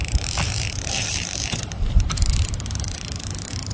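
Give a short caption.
Spinning reel working against a hooked fish snagged in a submerged tree.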